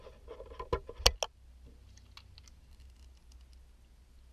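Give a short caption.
Hard plastic parts of a Transformers figure clicking and knocking as it is handled and transformed.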